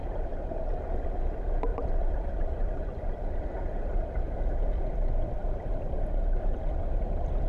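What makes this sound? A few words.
stream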